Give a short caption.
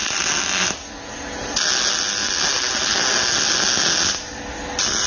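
MIG welder arc running as short welds are laid on 1/8 by 1 inch steel strap tabs.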